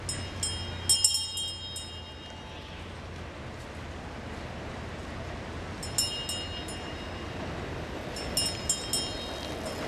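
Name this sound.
subway train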